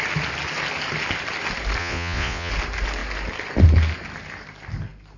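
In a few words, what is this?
applause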